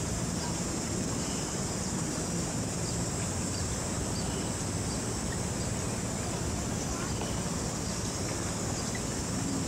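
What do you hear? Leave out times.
Steady, high-pitched chorus of insects buzzing.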